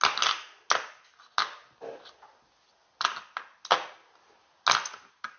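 Casino chips clacking together as a hand picks them up and stacks them: a string of sharp, irregular clicks with a brief ring.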